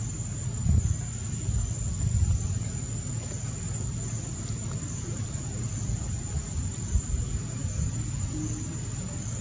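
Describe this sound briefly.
Steady high-pitched buzz of calling insects over a low background rumble.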